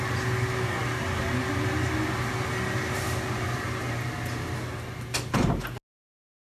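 A steady low electrical hum. About five and a half seconds in come two sharp knocks in quick succession, then the sound cuts off abruptly into dead silence.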